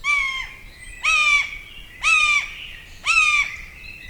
Sound effects > Animals
Unidentified bird XY - 250418-14h10ish Gergueil
Subject : A bird in the "Combe du moulin". Date YMD : 2025 04 18 14h10 Location : Gergueil France. Hardware : Zoom H5 stock XY capsule. Weather : Processing : Trimmed and Normalized in Audacity.
Bird, chrip, H5, nature, unidentified, XY, Zoom